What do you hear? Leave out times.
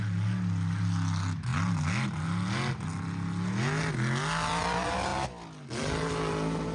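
A mega truck's big engine revving hard and repeatedly, its pitch climbing and dropping with each throttle blip.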